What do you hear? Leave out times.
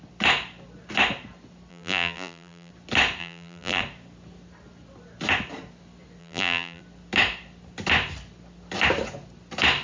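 Kitchen knife slicing a peeled onion on a wooden cutting board: about twenty sharp knocks as the blade strikes the board, in uneven runs with short pauses between. A faint steady low hum sits under it.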